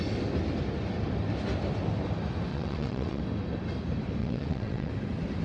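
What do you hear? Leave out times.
Freight cars of a manifest train rolling steadily past a grade crossing.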